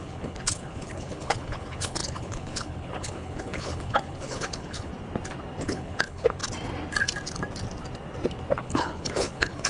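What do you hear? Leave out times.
Close-miked eating: a person biting and chewing soft boiled egg white.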